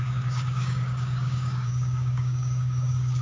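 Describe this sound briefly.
A steady low mechanical hum, like a motor or engine running.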